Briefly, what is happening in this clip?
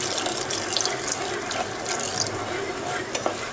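A spatula stirring a sauce thickened with corn flour in a non-stick pot, scraping and knocking against the pot now and then, over a steady bubbling of the simmering sauce.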